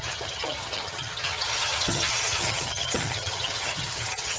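Chicken drumsticks sizzling and crackling in hot oil in a pan as more pieces are dropped in, with a few light pops now and then; the chicken is wet and the oil spits.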